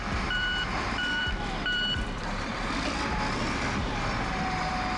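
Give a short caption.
Wheel loader's diesel engine running steadily while the machine pushes into a brick wall.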